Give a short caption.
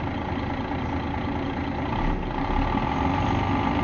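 City bus engine running, heard from inside the passenger cabin.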